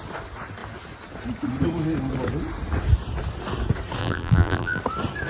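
Footsteps of people jogging on a dirt forest trail, with a few soft thuds and faint voices.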